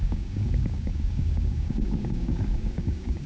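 Underwater sound from a camera in a waterproof housing on a lake dive line: a muffled low rumble with scattered clicks and taps, the sharpest about two seconds in and just before the end.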